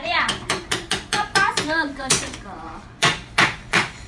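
Wooden building-toy parts clicking and knocking against each other and against the wooden drawers as they are handled, a quick run of sharp clacks with three louder knocks near the end. Brief high children's voices are heard in between.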